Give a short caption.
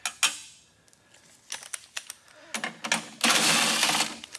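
Cordless drill-driver with a 10 mm socket, running in short bursts as it spins nuts off the hybrid battery's control board, with clicks and clatter of small parts between the runs.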